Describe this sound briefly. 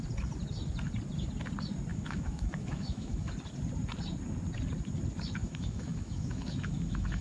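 Footsteps crunching irregularly on a gravel and dirt path, over a low rumble and a steady high whine.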